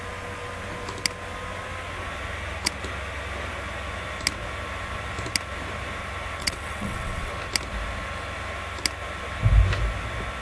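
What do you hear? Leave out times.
Computer mouse clicking: about eight sharp single clicks at uneven intervals over a steady background hum and hiss.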